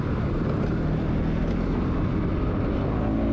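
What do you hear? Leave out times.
Bajaj Pulsar NS200's single-cylinder engine running on the move under light throttle, its pitch shifting up and down, over a heavy rush of wind and road noise.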